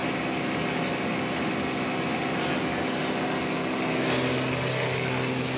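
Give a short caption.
Steady mechanical hum: a low drone with several steady tones over a constant rushing noise.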